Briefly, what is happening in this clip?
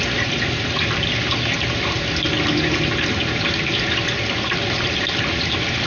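Steady rain falling.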